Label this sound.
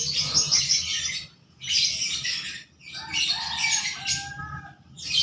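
bird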